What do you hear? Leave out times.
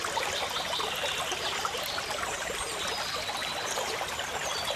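Stream water trickling and splashing through the gaps in a low rock weir, a steady rush.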